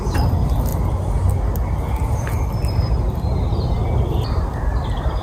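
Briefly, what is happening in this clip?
Woodland birdsong: many short chirps and trills from several birds, over a low steady background rumble.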